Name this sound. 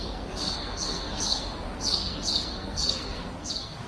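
bird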